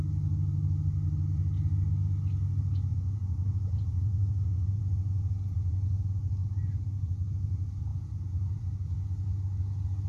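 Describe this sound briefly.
An engine running steadily with a low rumble that holds even.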